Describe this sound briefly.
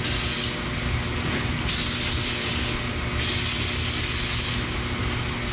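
Aerosol can of WD-40 rust-releasing penetrant spraying in four short hissing bursts, the last two longer, with a small click just before the first: penetrant being soaked onto an engine's seized fasteners.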